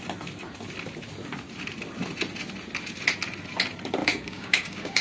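Shami goats feeding and jostling at a wooden feed trough: sharp clicks and taps that come more often and louder in the second half, at about two a second.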